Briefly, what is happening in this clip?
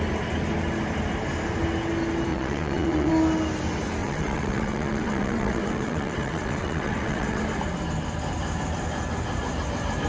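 Hunter railcar, a two-car diesel railcar set, running past at close range.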